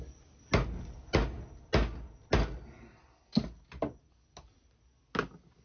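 Hammer blows on a steel punch driving a crimp into a copper lug on heavy 1-gauge battery cable held in a bench vise. About eight sharp metal strikes: a quick run of five about every half second, then a few more spaced out.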